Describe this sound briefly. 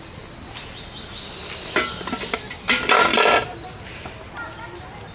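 Carrots knocking and clattering against a metal basin as they are washed.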